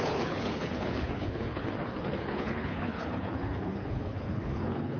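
Military jet aircraft roaring past low overhead, a steady rushing noise that slowly dulls as it moves away.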